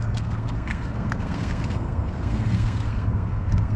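A steady low drone with wind on the microphone, and a few faint light clicks.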